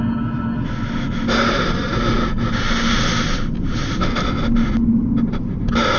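A man breathing hard in ragged gasps: a run of loud breaths, each about half a second to a second long, beginning about half a second in. A low steady hum runs underneath.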